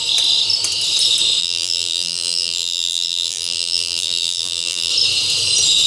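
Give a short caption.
Crickets chirping in short repeated trills, with scattered light clicks.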